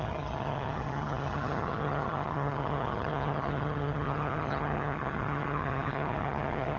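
Steady low rumble of distant engine noise with a faint hum: background airport ambience.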